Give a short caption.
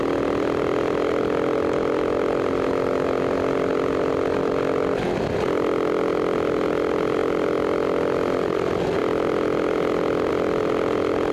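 Racing kart engine running flat out at a steady high pitch.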